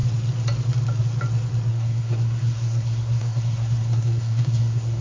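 Garlic, ginger, lemongrass and lime leaves sizzling in hot oil as a wooden spoon stirs them round a nonstick pot, with a few light spoon taps, over a steady low hum. The aromatics are being sautéed until fragrant.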